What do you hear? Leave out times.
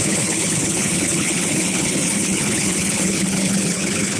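Toilet paper and kitchen towel lamination machine running.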